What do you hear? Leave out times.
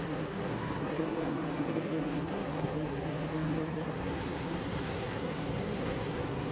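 Motorboat engine running steadily.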